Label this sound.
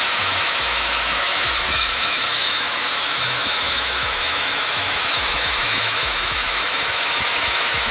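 circular saw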